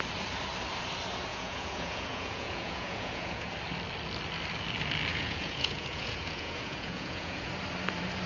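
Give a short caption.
Model train locomotives running on the layout's track: a steady whir of small motors and wheels on rail, with a few sharp clicks.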